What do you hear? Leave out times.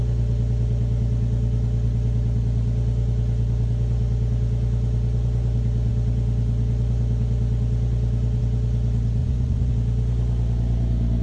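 Infiniti Q50's VQ37 V6 running through a 2.5-inch Optimus Performance catback exhaust with X-pipe and Tanabe Medallion axle-back mufflers, idling steadily on a cold start.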